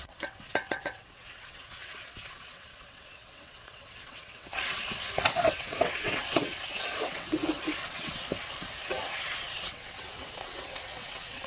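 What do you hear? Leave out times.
Onions frying in hot oil in an iron karai, stirred and scraped with a metal spatula.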